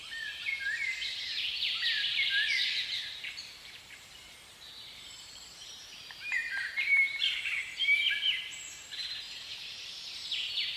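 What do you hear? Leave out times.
Birds singing in repeated bursts of high chirps and quick notes.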